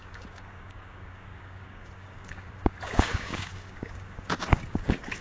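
Water splashing as a fish caught in a gill net is hauled up out of the water beside a wooden boat, about two and a half seconds in, with several sharp knocks around it.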